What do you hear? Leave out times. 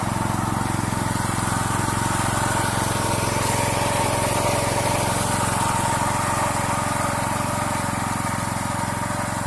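Small engine of a walk-behind paddy reaper running steadily as it cuts through standing rice.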